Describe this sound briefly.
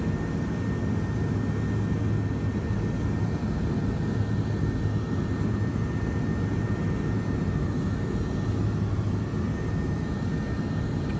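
Cabin noise of a BAe Jetstream 32's twin Garrett TPE331 turboprops on approach to land: a steady, loud low propeller drone with a thin high whine over it.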